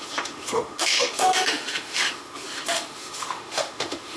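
Gloved hands handling a raw chicken breast on a cutting board, making irregular short scrapes, taps and rustles.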